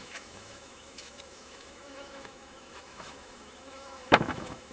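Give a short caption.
Honeybees buzzing steadily around an open hive.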